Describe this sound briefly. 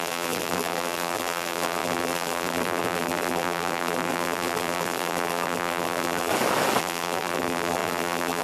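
Steady rushing noise of rotor wash and wind buffeting the microphone of a camera carried aloft on a multirotor drone in flight.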